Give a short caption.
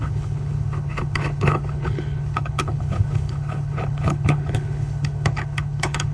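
Paper label being peeled by hand off a hard drive's metal top cover: scattered small crinkles, scratches and clicks throughout, over a low steady hum.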